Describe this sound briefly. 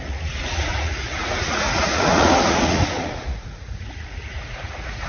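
Baltic Sea waves breaking on the beach.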